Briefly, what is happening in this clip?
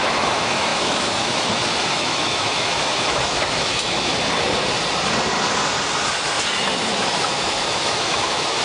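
MAW Nottmeyer continuous drilling machine running: a steady, dense mechanical din with a strong hiss, even throughout, with no single strokes standing out.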